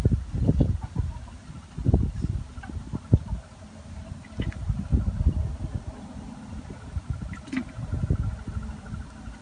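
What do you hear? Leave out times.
Wind buffeting the microphone: an uneven low rumble that swells and falls.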